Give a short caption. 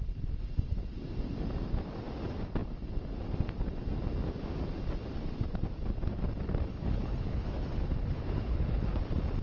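Sonified magnetometer data from the BepiColombo Mercury Planetary Orbiter's Venus flyby, sped up into the range of hearing. It is a steady rushing noise like a very intense wind, heavy in the low end, with a few faint clicks. The wind-like noise stands for the solar wind buffeting Venus's magnetic field in the turbulent magnetosheath.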